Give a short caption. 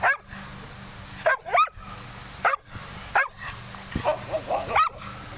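Dogs barking at play.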